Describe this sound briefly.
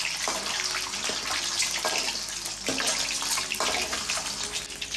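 Peeled hard-boiled eggs sizzling in hot oil in a wok.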